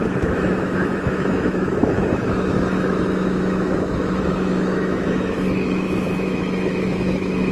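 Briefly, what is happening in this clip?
Steady engine drone of the motorboat towing the parasail, heard from high above it, with wind buffeting the microphone.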